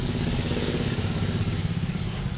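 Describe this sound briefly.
Steady low drone of a running motor.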